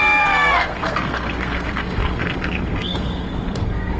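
Stadium crowd cheering and clapping: loud held shouts break off under a second in, then scattered applause with claps, and one long whistle near the end.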